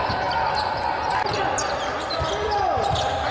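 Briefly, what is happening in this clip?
Live court sound of an indoor basketball game: a basketball bouncing on the hardwood floor, with repeated sharp knocks over shouting voices and hall noise.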